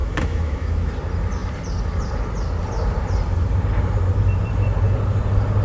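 Low, steady rumble of a distant Indian Railways diesel locomotive approaching, growing slightly louder towards the end. A bird calls a quick run of about six high, falling chirps in the middle, and there is a single sharp click about half a second in.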